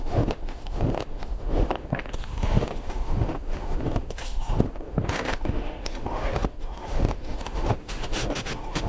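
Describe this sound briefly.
Crushed ice being bitten and chewed close to the microphone: loud, dense, irregular crunching that keeps up without a break.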